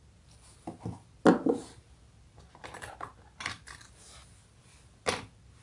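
Handling noises of a spinning-top toy and its packaging: a string of light clicks and knocks as the metal and plastic parts are handled and set down. The sharpest comes about a second in, and another sharp one near the end.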